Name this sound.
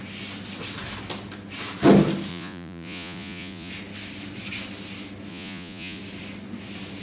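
scraping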